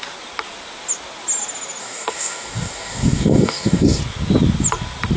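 High, thin calls of a small songbird: single short notes and, about a second in, a quick falling series of chips, with a few sharp clicks. From the middle to near the end, a run of low muffled bumps on the microphone is louder than the calls.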